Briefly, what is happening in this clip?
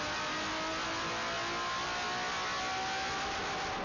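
Nissan 370Z's 3.7-litre V6 revving hard under full throttle in a power run on the dyno.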